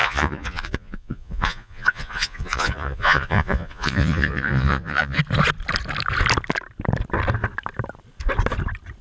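Sea water splashing and gurgling against a camera moving at and just under the surface in shallow water, with many irregular splashes over a low rumble of churning water.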